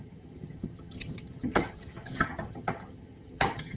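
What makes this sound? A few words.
handling noise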